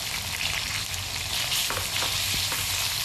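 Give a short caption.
Pork cutlets coated in minced lemongrass shallow-frying in oil in a small metal pan: a steady sizzle with scattered sharp pops and crackles.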